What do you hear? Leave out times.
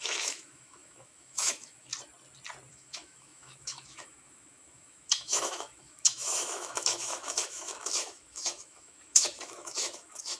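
A person slurping instant noodles in soup.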